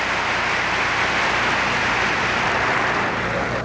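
Large arena audience applauding steadily; the applause cuts off suddenly near the end, followed by a short "woo!"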